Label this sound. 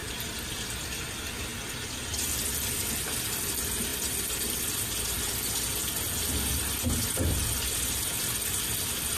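water tap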